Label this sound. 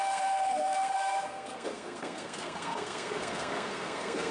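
train whistle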